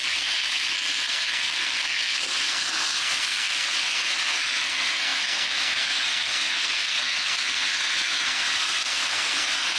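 Round scad (cá nục) frying in hot oil with garlic in a wok, a loud, steady sizzle.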